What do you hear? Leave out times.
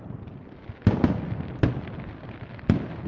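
Aerial fireworks shells bursting.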